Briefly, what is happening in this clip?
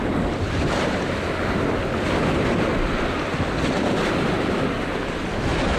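Small waves washing onto a sandy beach, with wind buffeting the microphone.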